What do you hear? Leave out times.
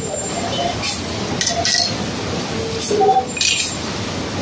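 A few light metallic clinks and taps as steel cable-holding fixtures loaded with HDMI cable ends are handled and set onto the steel mould of a vertical plastic injection molding machine, over steady background noise.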